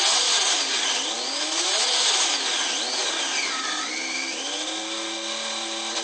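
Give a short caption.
Motorcycle engine, just started, revved again and again: its pitch climbs in steps.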